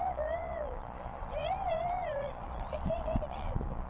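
High, wavering vocal calls: two long ones that rise and fall in pitch, then a few short ones, with a few low thumps near the end.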